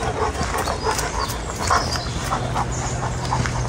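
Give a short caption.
A Greater Swiss Mountain Dog panting in quick short breaths as it runs along the path.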